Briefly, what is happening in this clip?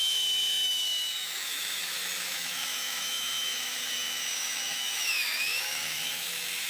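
Angle grinder with a thin cut-off disc running and cutting a curved piece of metal clamped in a vise, its whine dipping in pitch as the disc bites.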